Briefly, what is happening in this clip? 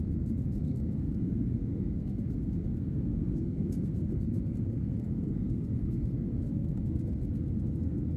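Steady low rumble of a Boeing 737-800's engines and airflow heard from inside the passenger cabin.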